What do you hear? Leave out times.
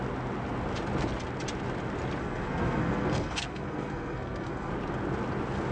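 Car engine and tyre noise heard from inside the cabin while driving.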